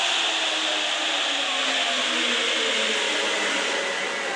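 Rubber-tyred Sapporo subway train pulling into the station: a loud, steady hiss of the tyres on the guideway, with tones under it falling slowly in pitch as the train slows.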